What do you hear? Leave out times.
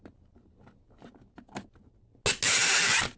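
Ceramic skateboard bearings being levered out of urethane wheels on a bench-mounted bearing puller: about ten short scraping rasps.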